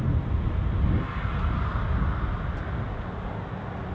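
Twin Garrett TPE331 turboprops of a Fairchild Swearingen SA-226 Merlin III climbing out after takeoff, a low drone that fades as the aircraft flies away.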